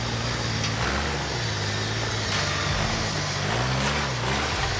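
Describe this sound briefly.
Jeep Wrangler's engine revving up and down again and again as it crawls up a rutted dirt trail.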